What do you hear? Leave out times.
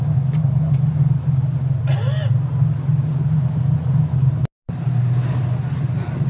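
Boat engine running with a steady low drone.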